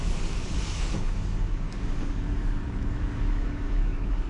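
Diesel 4WD driving along: a steady, loud low rumble of engine and tyres on the road, with a faint steady hum joining about two seconds in.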